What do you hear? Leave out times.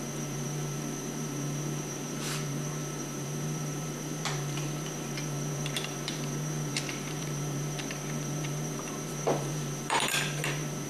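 Small pump parts being handled on a steel workbench: scattered light clicks.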